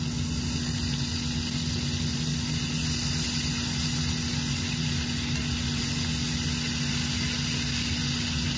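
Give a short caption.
Steaks sizzling in hot olive oil and butter in a frying pan.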